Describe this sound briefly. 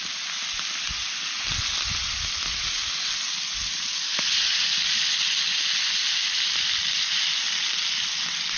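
Moose meat frying in fat in a skillet over a campfire.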